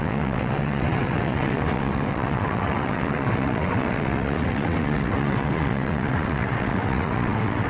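Steady city road traffic: car engines and tyres running on a busy street, an even noise with no single standout event.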